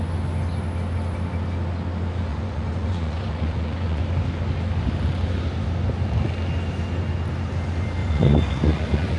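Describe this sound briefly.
Steady city traffic rumble.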